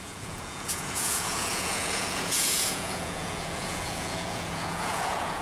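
Freight train passing close by: a Florida East Coast GP40-2 diesel locomotive running past, then Conrail hopper cars rolling over the rails. There are two brief hisses in the first half.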